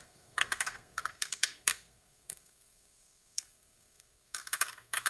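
Light plastic clicks and taps as a chrome plastic radiator grill panel and its LED light housing are handled and fitted against each other: a cluster about half a second in, a couple of lone ticks, and another cluster near the end.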